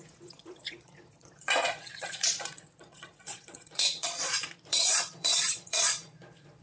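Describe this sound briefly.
Metal spatula scraping and clanking against a stainless-steel kadai while curry is emptied into a steel bowl: a series of short metallic scrapes and knocks.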